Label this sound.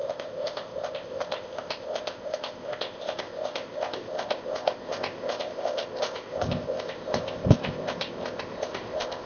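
skipping rope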